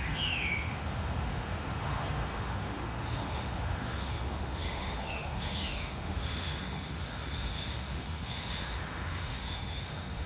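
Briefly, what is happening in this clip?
Evening outdoor ambience: a steady high-pitched insect drone, with birds calling in short series of quick notes several times over a low background rumble.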